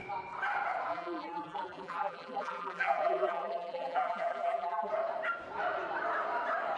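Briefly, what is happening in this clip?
A dog barking and yipping over and over, short high calls that keep coming throughout, with a person's voice among them.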